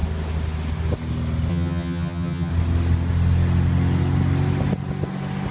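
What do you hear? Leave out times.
Rover K-series-engined MG Midget running under way, heard from the open cockpit: the engine note climbs in pitch as the car accelerates, with several brief dips and drops where the driver lifts off or changes gear.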